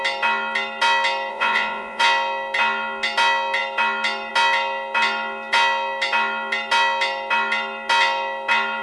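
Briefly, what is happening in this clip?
A four-bell church peal in the Maltese festive style (mota), including bronze bells cast in 1647, 1677 and 1827.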